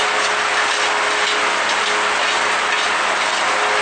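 Yogurt gravy simmering in a wok: a steady hiss with many small, irregular pops and ticks from the bubbling sauce.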